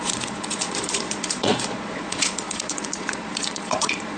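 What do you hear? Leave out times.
Cream being poured into a ceramic mug.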